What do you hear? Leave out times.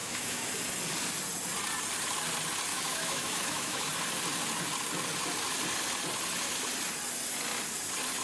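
Heavy-duty post-bed double-needle lockstitch sewing machine running steadily as it stitches thick leather: a constant mechanical whir.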